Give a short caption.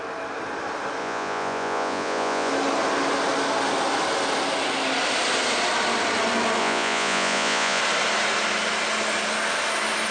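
DB ICE high-speed electric train running past on the tracks.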